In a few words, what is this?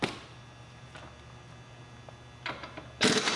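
impact wrench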